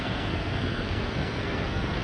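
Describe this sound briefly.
Paramotor engine and propeller running steadily in flight, a continuous drone mixed with rushing air noise, with a faint wavering whine above it.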